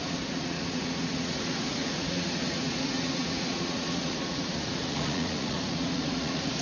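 Steady factory-hall ambience: an even noise over a constant low machinery hum, with no distinct events.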